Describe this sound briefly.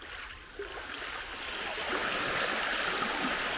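Small waves lapping faintly on a sandy shore.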